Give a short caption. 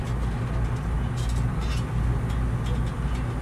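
Police dispatch ambience between radio transmissions: a steady low rumble and hiss.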